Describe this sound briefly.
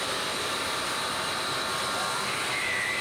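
Factory machinery running steadily.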